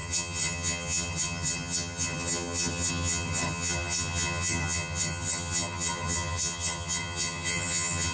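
Railroad grade-crossing warning bell on the signal mast ringing steadily, about three strikes a second, as the crossing signals are worked on during maintenance.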